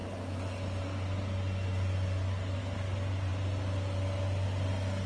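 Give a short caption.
Engine sound of toy RC construction vehicles.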